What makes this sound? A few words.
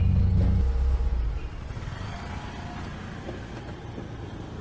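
vehicle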